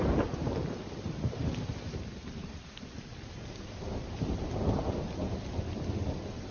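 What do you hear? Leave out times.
Thunderstorm.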